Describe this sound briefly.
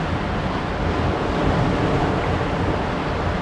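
Lake Superior waves washing onto a rocky shoreline.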